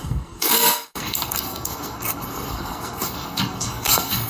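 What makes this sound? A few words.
car seat buckle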